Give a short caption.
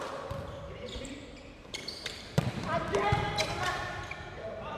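Volleyball rally in a large echoing sports hall: the ball is slapped by hands and thuds on the court floor again and again, while players call and shout.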